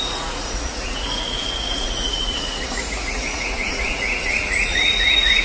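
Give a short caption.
A rainforest chorus of several birds calling.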